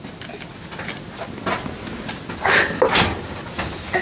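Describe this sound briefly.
A toddler knocking and rustling things.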